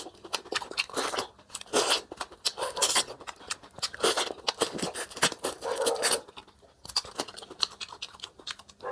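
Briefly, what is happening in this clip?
Close-up eating sounds: wet chewing, smacking and biting into sauce-covered corn on the cob and crab, in an irregular run of short clicks and crunches.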